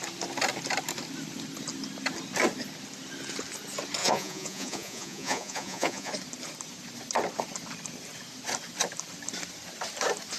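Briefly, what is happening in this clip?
Hollow bamboo poles knocking and clacking against one another and the wooden cart as they are shifted and lined up, in irregular sharp knocks.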